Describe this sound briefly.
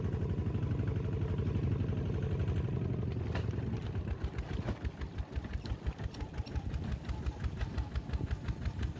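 Two-wheel walk-behind tractor's single-cylinder diesel engine chugging steadily as it pulls a trailer along a rough dirt track.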